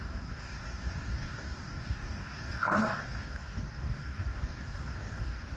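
Liquid poured from a cut bamboo tube into a small ceramic bowl. A short, loud splash comes about two and a half seconds in, as the last of it runs out of the tube.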